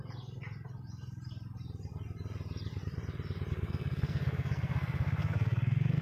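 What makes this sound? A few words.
vehicle engine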